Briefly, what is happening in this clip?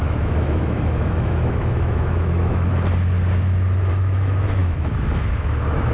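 Honda ST1300 Pan European's V4 engine running steadily at road speed, heard with wind and tyre noise on the bike-mounted camera.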